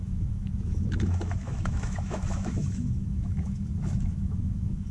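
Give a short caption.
Steady low rumble of wind buffeting the microphone.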